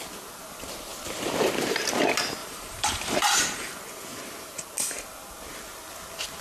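Handling noises: a few short scrapes and rustles, the loudest about three seconds in, then a single sharp click about four and a half seconds in.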